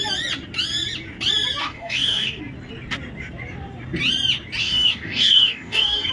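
A bird calling: a repeated high, arched note about twice a second, in two runs of five or six calls with a short pause between them.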